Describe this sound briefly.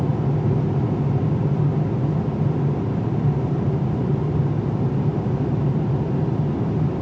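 Steady low rushing noise inside the cabin of a Boeing 787-9 airliner.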